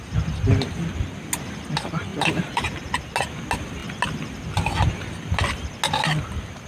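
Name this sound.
spoon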